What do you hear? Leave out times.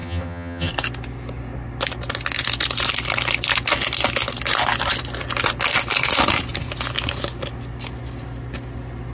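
Foil wrapper of a trading-card pack being torn open and crinkled by hand.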